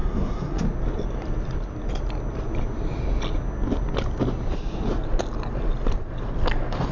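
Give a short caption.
Close-miked eating: a person biting, crunching and chewing food, with many small wet clicks and crackles.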